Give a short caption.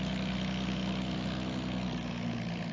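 IL-2 Sturmovik's Allison V-1710 V12 engine and propeller running steadily at idle.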